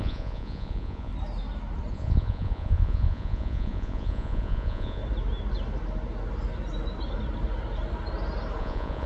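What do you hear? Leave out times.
Outdoor ambience.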